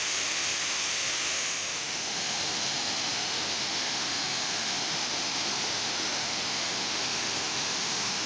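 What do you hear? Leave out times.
Waterfall.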